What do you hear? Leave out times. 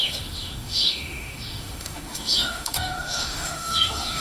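Songbirds chirping over and over in short falling calls.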